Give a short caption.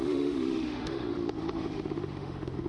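Honda Monkey mini bike with a 140 cc YX single-cylinder engine running, its pitch wavering slightly up and down, with a couple of faint clicks.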